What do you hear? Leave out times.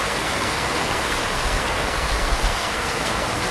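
Steady rain falling, an even hiss with scattered drop ticks.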